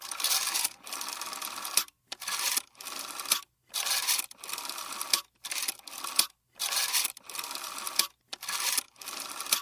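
Rotary telephone dial being turned and let spin back, digit after digit, each a whirring, clicking run about half a second to two seconds long, with short silent pauses between digits.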